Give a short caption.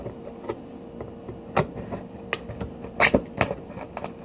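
Serrated knife blade scraping and clicking against a pearl oyster's shell as it is worked between the two halves to pry them open. Irregular sharp clicks and short scrapes.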